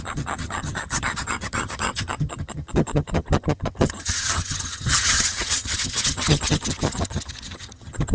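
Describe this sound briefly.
Rapid, close-miked scratching and rubbing by hand on or right at the microphone, in irregular bursts of quick strokes with low thuds underneath.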